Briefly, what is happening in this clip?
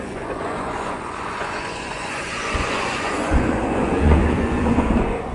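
City street traffic and riding noise heard from a moving bicycle.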